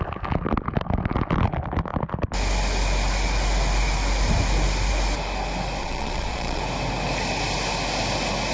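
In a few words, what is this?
running water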